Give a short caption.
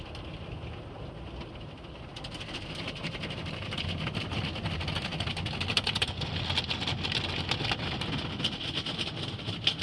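AVW tunnel car wash equipment heard from inside the car.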